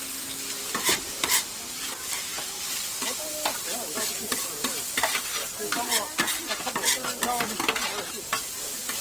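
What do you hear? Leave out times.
Fried rice sizzling on a flat iron griddle while two metal spatulas scrape, chop and clack against the plate.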